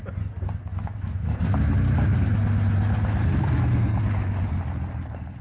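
Porsche 914/6's 2.7-litre air-cooled flat-six engine running. It gets louder about a second in, holds there, then fades out at the end.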